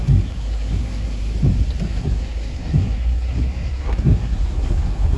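Rain hitting the car's roof and windshield, heard from inside the cabin as irregular dull thuds over a steady low rumble of the car rolling slowly across wet ground.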